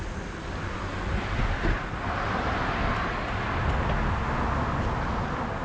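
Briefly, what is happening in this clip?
Wind buffeting and tyre rumble on a GoPro mounted on a moving e-bike, a steady low rush.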